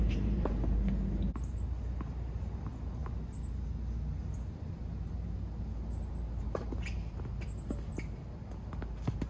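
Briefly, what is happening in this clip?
Tennis ball being struck and bouncing during play: a few sharp, widely spaced pops.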